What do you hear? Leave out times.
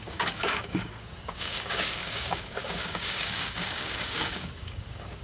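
Plastic bag rustling and crinkling as a parcel is unwrapped by hand, with small clicks and taps from handling a box.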